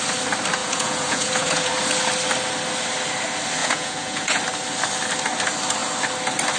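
HP LaserJet M1213nf laser printer running a print job: a steady motor hum with a faint tone, broken by a few sharp clicks, the loudest about four seconds in. It is making the double sound on paper pickup that the technician blames on a faulty pickup clutch, the cause of its paper jams.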